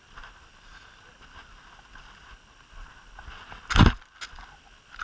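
Low rumble of wind on the microphone, with one loud, short thump about four seconds in and a few faint clicks after it.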